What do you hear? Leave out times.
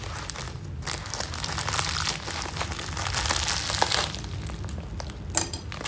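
Plastic courier mailer bag and its packing tape crinkling and rustling as they are picked and pulled open by hand, with scattered sharp crackles.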